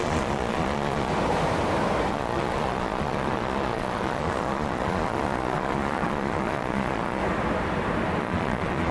正義休閒漁業區, Jinhu Township - At the beach
Sound of the waves, At the beach
Zoom H2n MS+XY
金門縣 (Kinmen), 福建省, Mainland - Taiwan Border, 3 November 2014, ~17:00